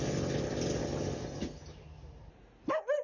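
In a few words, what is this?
dog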